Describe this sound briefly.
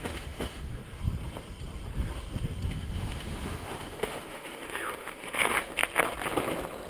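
Mountain bike descending a rough dirt trail at speed: tyres rumbling over the ground, the bike rattling with repeated knocks over roots and rocks, and wind buffeting the microphone.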